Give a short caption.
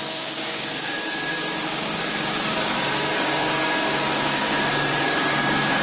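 An industrial machine tool running steadily: a constant hum with a few held tones over a high hiss.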